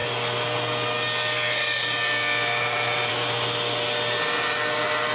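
Table-mounted router running at high speed with a round-over bit, cutting the edge of a wooden cutting board as it is fed along the bit. A steady whine with a hiss of cutting.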